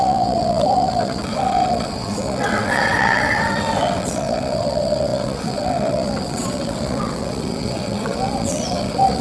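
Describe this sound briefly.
Village birdsong.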